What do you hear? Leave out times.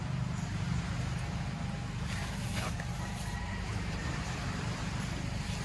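Steady low rumble of outdoor beach ambience.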